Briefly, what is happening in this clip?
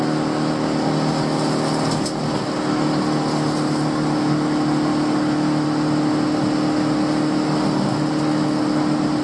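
Fiat Cinquecento 900's small four-cylinder engine running hard under racing load.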